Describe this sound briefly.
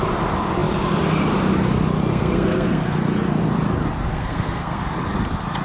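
Road traffic: motor vehicles running and passing, with a steady engine hum and a noise that swells and fades as they go by.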